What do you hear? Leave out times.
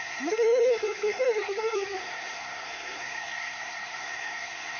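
Handheld craft heat tool blowing hot air to dry wet watercolour paint. It runs loud and steady.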